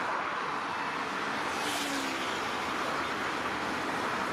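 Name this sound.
traffic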